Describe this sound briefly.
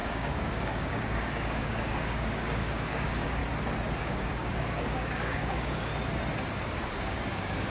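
Floodwater rushing over a broad stone weir and down a rocky waterfall cascade, a steady, unbroken rush of white water. The voices of a crowd are mixed in.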